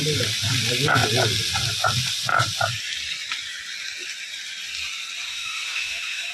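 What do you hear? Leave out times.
Chopped brinjal and taro frying in hot oil in an iron kadhai.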